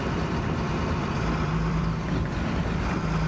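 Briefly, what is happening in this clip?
Steady driving noise heard inside a tow truck's cab as it ploughs through deep floodwater: engine running and tyres churning water.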